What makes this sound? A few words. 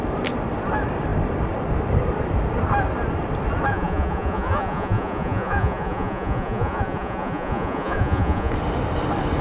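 goose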